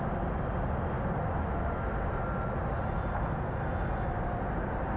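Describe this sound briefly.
Steady rumble of idling engines in a stopped traffic jam, with a few faint short horn beeps.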